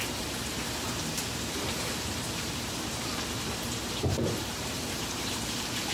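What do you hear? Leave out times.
Vegetables sizzling steadily in a frying pan.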